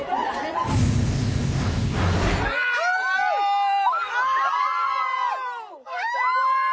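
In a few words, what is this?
human scream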